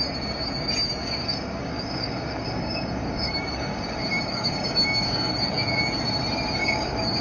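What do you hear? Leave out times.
WAP-4 electric locomotive creeping in to couple onto the coaches, its wheels squealing with a steady high-pitched squeal and a few knocks.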